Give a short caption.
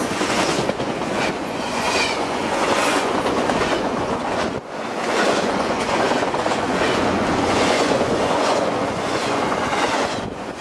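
CSX freight locomotive's chime air horn sounding three blasts, long, short, long.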